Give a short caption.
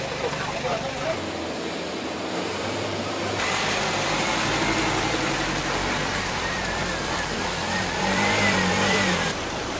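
Outdoor sound from several shots cut together.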